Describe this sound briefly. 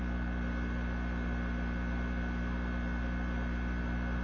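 Steady electrical hum with a constant high-pitched whine, unchanging, with no other sound standing out.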